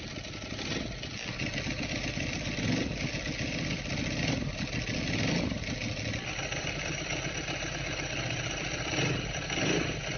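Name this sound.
motorcycle engine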